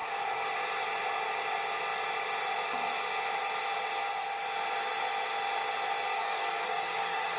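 Metal lathe running steadily, a carbide TNGG insert taking a light finishing cut along the outside of a metal bar: an even machine whine of several fixed tones over a hiss. A brief chirp just after the start.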